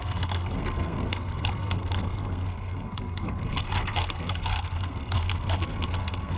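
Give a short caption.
Riding a cross bike: steady wind rush on the microphone mixed with tyre and road rumble and rattling.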